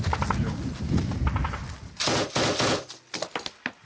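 Bursts of automatic gunfire from a machine gun: rapid sharp reports, with a long dense burst a little past halfway and scattered shots after it.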